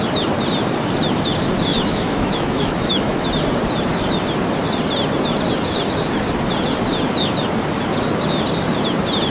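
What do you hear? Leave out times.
Steady rush of falling water from a waterfall.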